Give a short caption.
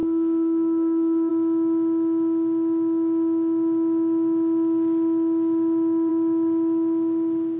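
A clarinet holding one long, very steady note.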